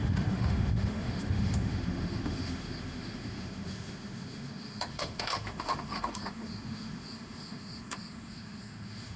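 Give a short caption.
A socket ratchet clicks in several short runs.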